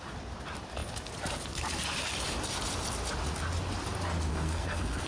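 Footsteps crunching irregularly on dry leaf litter and gravel, faint, with a low rumble underneath.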